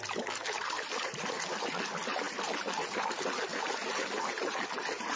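Water sloshing and splashing in a plastic tub as a hand rapidly swishes a toy lizard back and forth to wash off the mud, a continuous busy splashing.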